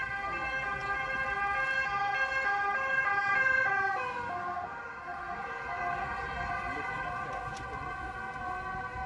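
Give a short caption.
Emergency vehicle siren sounding steadily as it passes.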